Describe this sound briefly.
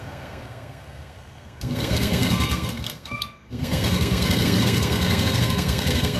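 Sewing machine stitching through satin fabric in runs.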